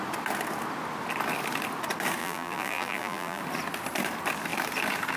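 Inline skate wheels rolling over rough asphalt, a steady rolling noise broken by several sharp clacks as the skates knock and scrape on the pavement.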